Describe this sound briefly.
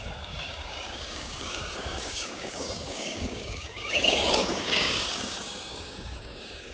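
Arrma Senton RC short-course truck being driven over rough ground.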